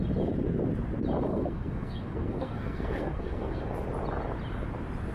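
Street ambience: a steady low rumble of traffic, with a small bird chirping repeatedly in short high notes, about one every half second. A single sharp click sounds about a second in.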